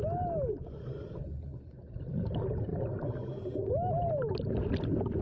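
Underwater sound of a scuba diver breathing through a regulator: a low rumbling and bubbling, with patches of hiss. A short whine rising and falling in pitch comes twice, at the start and about three and a half seconds in.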